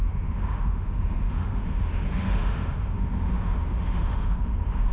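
Car cabin noise while driving: engine and tyre rumble running steadily, with a brief swell of rushing noise around the middle.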